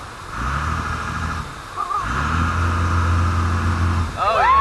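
Boat engine running with a low drone that drops out briefly several times, over wind and wake splash. Near the end, high-pitched excited whoops rise and fall in pitch.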